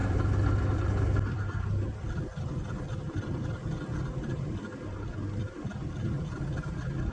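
Bench drill press motor running, spinning a brush against which a 316L stainless steel flat bar is held to rough it down towards a shine. A steady hum turns quieter, rougher and uneven about a second in, as the brush scrubs the steel.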